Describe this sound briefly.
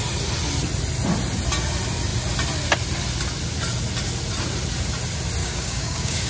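Food frying on a hot steel hibachi griddle: a steady sizzle as the chef stirs it with a metal spatula. There are a few sharp clicks of the spatula on the steel.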